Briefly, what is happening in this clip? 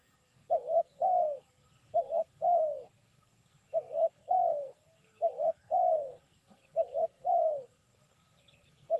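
Spotted dove cooing over and over with hardly a pause.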